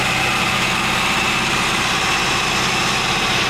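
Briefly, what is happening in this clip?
Zetor Proxima tractor's diesel engine running steadily as it drives and tows a bundle of logs.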